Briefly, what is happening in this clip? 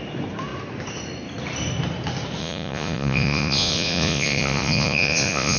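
Badminton doubles play: sharp racket hits on the shuttlecock and sneakers squeaking on the court floor, over a murmur of voices.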